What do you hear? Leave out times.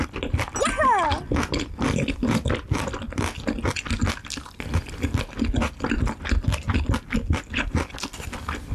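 Close-miked chewing of a mouthful of Korean steamed stingray (gaori-jjim).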